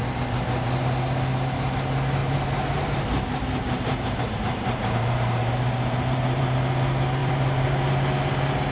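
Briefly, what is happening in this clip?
A Massey Ferguson farm stock pulling tractor's diesel engine runs under load as it drags the weight-transfer sled. It holds a steady note.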